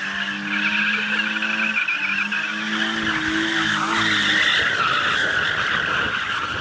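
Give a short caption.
BMW E36 drifting: a long, continuous tyre squeal, with the engine note wavering and climbing underneath as the throttle is worked.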